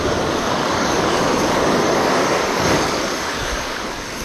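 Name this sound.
ocean waves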